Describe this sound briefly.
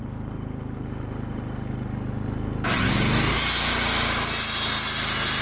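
Power saw cutting wood in two long runs.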